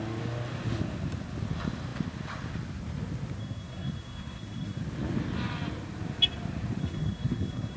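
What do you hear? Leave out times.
Renault Clio RS four-cylinder engine revving and easing off as the car is driven hard through a cone slalom.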